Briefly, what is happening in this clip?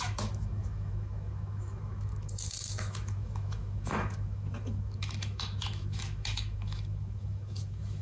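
Scattered light clicks and taps of small plastic glitter pots and glass bowls being handled, a few sharper knocks among them, over a steady low hum.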